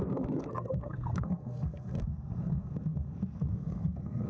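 Water churning and bubbling around a phone held underwater in a waterproof pouch in a swimming pool, heard as a muffled, dense low rumble with faint scattered clicks.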